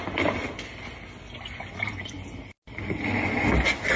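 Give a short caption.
Food tipped from a clear plastic container into a steel cooking pot.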